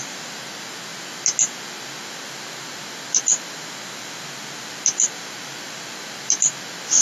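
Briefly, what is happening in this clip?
Computer mouse clicks.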